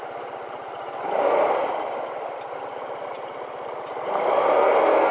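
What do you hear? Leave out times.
Motorcycle engine running at low speed over a gravel road, with tyres scraping and crunching on the loose surface.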